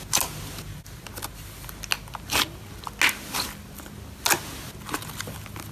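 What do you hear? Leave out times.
White slime being pressed and folded by hand.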